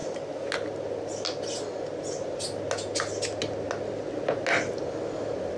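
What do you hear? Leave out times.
Sharp plastic clicks and snaps, about a dozen at irregular intervals, as the plastic cap is pulled off a metal powder tin and its plastic pour spout is pried up and pulled out. A steady faint hum runs underneath.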